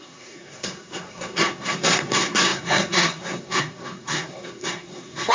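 Stifled, breathy laughter: a run of short puffed exhalations, quick and strongest in the middle, then slowing, ending in one louder half-voiced laugh.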